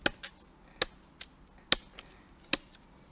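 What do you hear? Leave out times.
A large knife blade chopping into a wooden pole.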